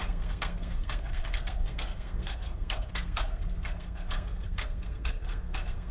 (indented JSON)
{
  "title": "Delimara, Marsaxlokk, Malta - pier, rigs ringing",
  "date": "2017-04-05 11:15:00",
  "description": "rig of a small boat ringing in the wind\n(SD702, DPA4060)",
  "latitude": "35.83",
  "longitude": "14.55",
  "timezone": "Europe/Malta"
}